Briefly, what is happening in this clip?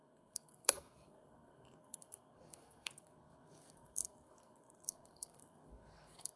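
Plastic shell of a counterfeit power bank being pried off its battery pack with a scalpel: scattered small clicks, creaks and scraping.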